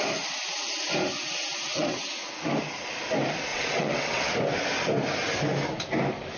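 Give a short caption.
GWR 6400 class pannier tank 6412 standing with steam hissing steadily.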